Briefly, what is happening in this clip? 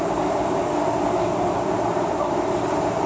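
Steady running noise inside a moving MTR M-Train car: wheels on the rails and air rushing past in the tunnel, even and unbroken, with no braking or announcements.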